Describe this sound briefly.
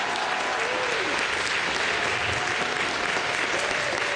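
A crowd applauding steadily, with a few voices cheering over the clapping.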